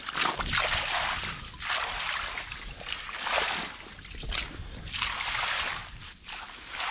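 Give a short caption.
A metal rake dragged through wet seaweed and a shallow rock pool.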